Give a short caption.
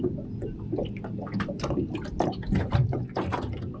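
Small waves lapping and slapping against the hull of a small boat: an irregular run of quick splashes and knocks over a low rumble.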